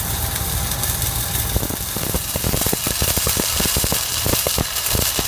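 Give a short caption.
Shielded metal arc (stick) welding on a steel pipeline joint.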